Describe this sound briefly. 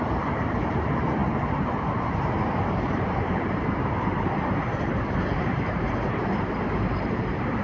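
Steady road traffic noise from vehicles on a nearby road, an even, constant hiss without breaks.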